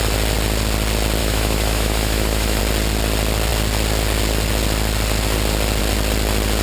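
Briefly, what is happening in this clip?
Biplane's piston engine and propeller running at a steady cruise drone in flight, with a heavy rush of wind over the wing-mounted camera.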